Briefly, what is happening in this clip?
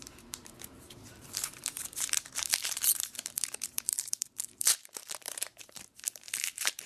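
The foil wrapper of a Magic: The Gathering booster pack being torn open and crinkled by hand.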